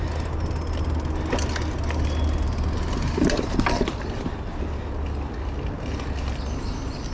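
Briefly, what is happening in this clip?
Mountain bike riding over a dirt trail: a steady low rumble of tyres and wind on the microphone.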